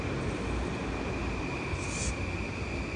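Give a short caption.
Metro-North electric commuter train pulling in along the platform and slowing to a stop, with a steady rumble.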